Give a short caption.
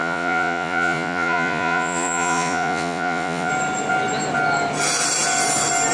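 Japanese level-crossing warning bell ringing in a steady, even two-tone pattern while a Hankai Tramway Mo 351-type tram rolls in over the crossing.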